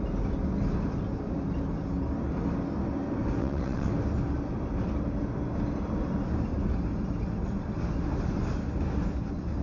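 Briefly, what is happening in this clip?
The Cummins ISL9 inline-six diesel engine and Voith D864.5 automatic transmission of a 2015 Gillig Low Floor 40-foot bus, running while the bus is under way. It is a loud, steady drone with whining tones that shift in pitch as the bus goes.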